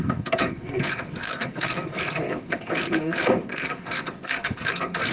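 Ratchet wrench with a 5/8-inch socket clicking in quick, even runs of several clicks a second as the brake caliper bolts are snugged down after a pad change.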